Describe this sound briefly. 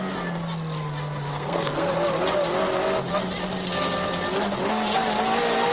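Citroën Saxo VTS rally car's four-cylinder engine heard from inside the cabin, running hard at high revs.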